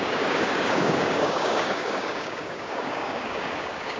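Sea surf washing against rocky ledges, swelling about half a second in and then easing off.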